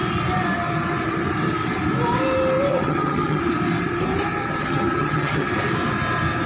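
Steady low rumble and hum of an offshore vessel's machinery, heard inside its mess room.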